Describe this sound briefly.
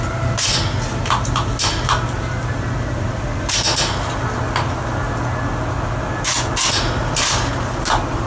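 A crow's beak pecking and biting into a whole apple: about a dozen short, sharp taps and crunches in irregular clusters, over a faint steady room hum.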